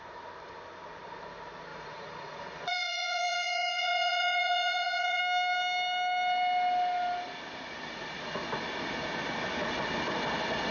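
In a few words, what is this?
train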